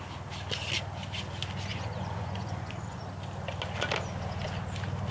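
Gear being handled by hand: rustling with scattered sharp clicks and knocks, the loudest a pair of clicks about three and a half seconds in, over a steady low rumble.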